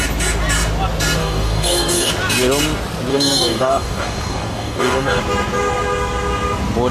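A vehicle horn honking one steady note for about two seconds, roughly four and a half seconds in, over people talking in a busy market street.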